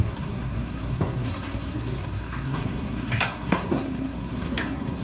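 Sauced chicken and vegetables sizzling in a nonstick wok, with a spatula stirring and scraping against the pan several times.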